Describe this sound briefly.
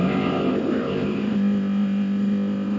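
Peugeot 205 Rallye Group A race car's four-cylinder engine heard from inside the cabin, driven hard.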